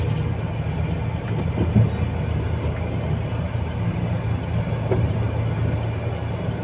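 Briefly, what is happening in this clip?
Cargo truck's engine running steadily, heard from inside the cab.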